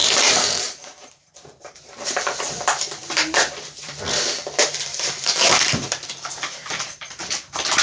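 A small collectible toy can being opened and its packaging handled: an irregular run of clicks, scrapes and rustling, with a short pause about a second in.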